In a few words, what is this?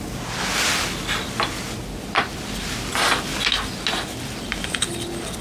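wooden puzzle pieces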